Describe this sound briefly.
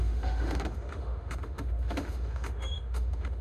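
Scattered clicks and knocks from the Iseki TR633 tractor's key and controls being worked, over a steady low rumble, while the engine will not crank; the starter circuit is dead from a blown fuse.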